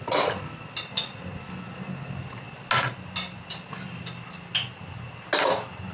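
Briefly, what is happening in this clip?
Hands turning and pressing raw chicken pieces in flour and beaten egg on ceramic plates, with scattered soft taps and rubbing and three sharper clinks against the dishes later on. A steady low hum runs underneath.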